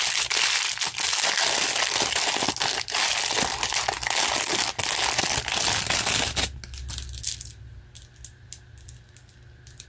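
Crinkling and rustling of a small clear plastic bag being handled and opened. The crackle stops about two-thirds of the way through, leaving only a few faint light clicks.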